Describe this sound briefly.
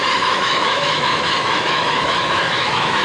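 O-gauge model steam locomotive and freight train of covered hopper cars rolling past on three-rail track: a steady rushing rumble of wheels on rails.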